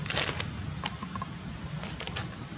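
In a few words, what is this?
dry leaves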